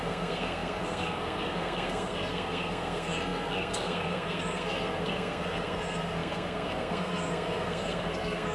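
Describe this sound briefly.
Norfolk Southern diesel locomotive idling with a steady engine drone.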